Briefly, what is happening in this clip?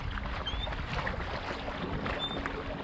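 Wind buffeting the microphone over water lapping against a kayak hull.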